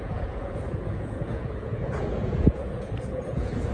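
Outdoor ambience: a steady low rumble, with one sharp knock about two-thirds of the way through.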